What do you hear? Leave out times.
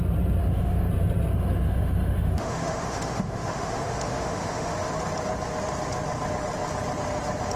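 Piper Warrior II's four-cylinder Lycoming engine and propeller running at low power during the landing rollout, heard inside the cabin.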